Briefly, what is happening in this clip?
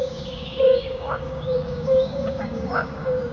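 Swamp soundscape: birds chirping with many short sharp calls over a steady, pulsing frog chorus.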